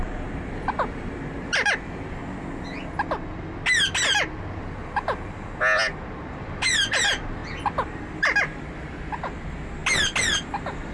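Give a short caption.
Parakeets squawking.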